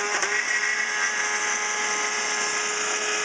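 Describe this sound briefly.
Porter-Cable router spinning in a router table.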